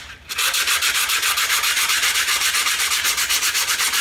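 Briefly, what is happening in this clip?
Fine-grit sandpaper rubbed by hand over a painted mason jar, lightly sanding the paint back for a distressed, rustic finish.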